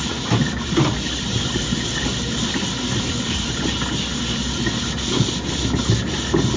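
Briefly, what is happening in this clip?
Kitchen tap running steadily into a steel wok in a stainless steel sink, with a sponge scrubbing the wok's surface in scattered light strokes and knocks as rust is cleaned off with Bar Keepers Friend cleanser.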